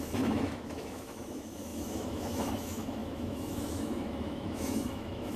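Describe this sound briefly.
Indian Railways locomotive heard from inside its cab while running on the main line: a steady loud running noise with a constant hum, and frequent knocks as the wheels pass over rail joints.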